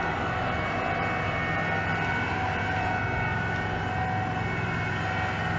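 Cat asphalt paver's diesel engine running steadily, a constant drone with a thin high whine over it.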